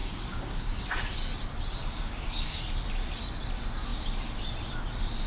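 Outdoor ambience: birds chirping repeatedly over a steady low rumble, with one short click about a second in.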